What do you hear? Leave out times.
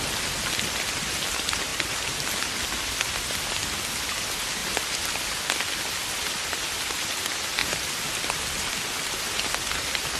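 Soft, steady rain falling on tall grass and leaves: an even hiss dotted with many small drop ticks.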